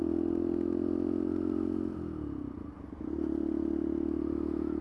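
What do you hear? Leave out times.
Single motorcycle engine running under way. Its note drops sharply and picks up again several times, as at gear changes or throttle lifts.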